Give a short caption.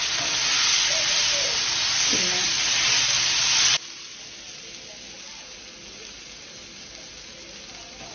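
Eggplant bharit sizzling on a hot black tawa while a metal spatula stirs and scrapes it across the pan.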